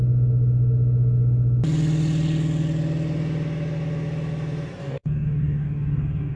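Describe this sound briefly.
AAV7 amphibious assault vehicle's diesel engine droning steadily as it swims at sea.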